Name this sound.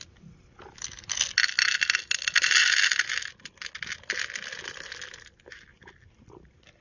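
cat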